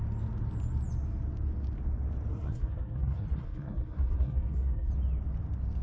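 Steady low wind rumble on the microphone of a bicycle being ridden, with a few faint, high chirps over it.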